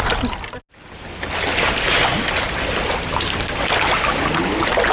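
Small waves lapping and sloshing against a kayak's hull, a steady wash of water with many small splashes, fading in after a brief silence about a second in.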